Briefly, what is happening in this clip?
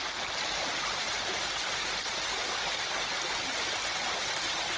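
Small brook running over rocks.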